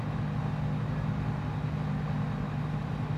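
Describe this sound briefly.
Steady low machine hum with an even hiss behind it: the constant background drone of running lab equipment.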